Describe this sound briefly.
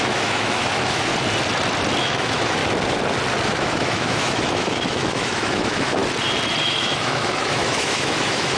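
Motor scooter riding through traffic on a wet road: a steady low engine hum under a broad hiss of wind and tyres on the wet surface.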